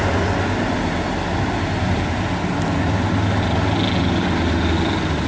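Steady low drone of a diesel locomotive's engine running out of sight.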